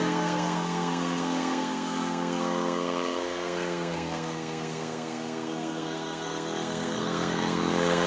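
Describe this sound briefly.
Powered paraglider's engine and propeller droning overhead, a steady buzz whose pitch bends briefly as it passes.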